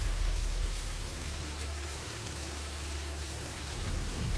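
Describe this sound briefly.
Heavy rain falling steadily as an even hiss.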